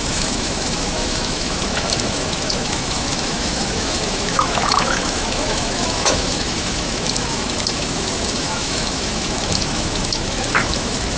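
Meat sizzling on a tabletop barbecue grill: a steady frying hiss, with a few light clinks of tableware scattered through it.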